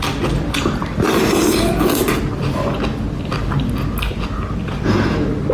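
Close-up eating sounds: wet sucking, lip smacks and chewing on a soft morsel of food, with many small clicks. The loudest stretch comes about a second in.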